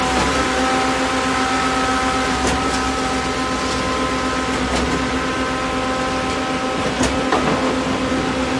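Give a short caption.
AIMIX ABJZ40C concrete mixer pump's diesel engine running steadily at a constant speed, with occasional knocks and clanks from the machine.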